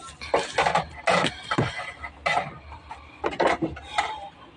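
Dishes and utensils being handled on a table: an irregular string of short knocks and clinks, about eight in a few seconds.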